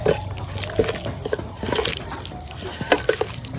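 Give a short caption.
Wet squelching and dripping of raw chicken pieces being mixed by hand with ground spice pastes and mustard oil: irregular sticky clicks with a few sharper knocks.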